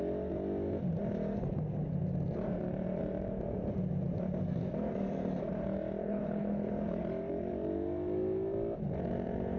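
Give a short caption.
Motorcycle engine running while riding in traffic, its note rising and falling with the throttle.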